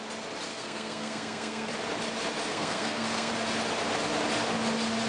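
SNCF TGV high-speed trainset moving past along a station platform: rail and running noise with a steady electric hum, growing louder throughout.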